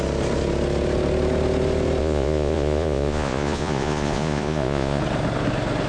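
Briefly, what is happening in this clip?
Go-kart engine being driven hard.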